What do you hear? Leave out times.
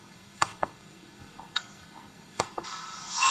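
Light clicks from working a laptop's pointing device, several coming in quick pairs.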